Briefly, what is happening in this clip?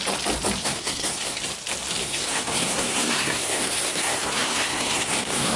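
Jet of water from a hose splashing onto a tractor's cab glass, green body panels and tyres, a continuous hissing splash that rises and falls in loudness. The detergent is being rinsed off.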